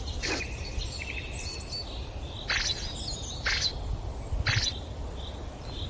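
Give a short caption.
Birds singing and calling.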